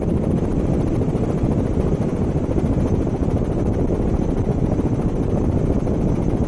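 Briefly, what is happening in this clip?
Helicopter in flight, heard from on board: a steady, unbroken engine and rotor noise that stays even in level throughout.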